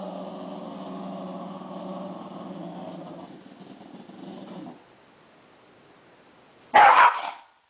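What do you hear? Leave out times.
Small dog growling in three long, steady growls.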